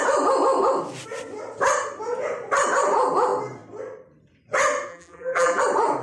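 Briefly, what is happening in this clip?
A dog barking in loud, drawn-out bursts, about six of them with short pauses between.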